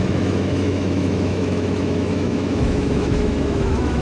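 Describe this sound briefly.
JCB telescopic handler's diesel engine running steadily under load as it pushes chopped green rye silage across the clamp.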